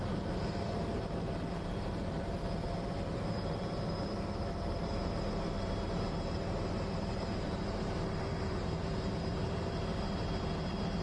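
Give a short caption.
Helicopter's turbine engine and rotor running on the ground before take-off: a dense low rotor drone under a turbine whine that rises slowly in pitch.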